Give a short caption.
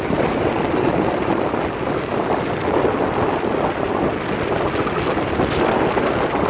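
Wind buffeting the microphone while riding on a moving motorbike, with the motorbike's engine and passing traffic running underneath as a steady rush.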